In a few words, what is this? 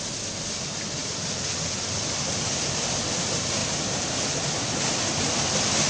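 waterfall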